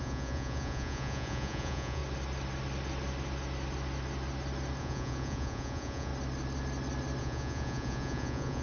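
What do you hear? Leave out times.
Small training helicopter's engine and rotor running steadily on the ground during warm-up before takeoff, heard from inside the cabin.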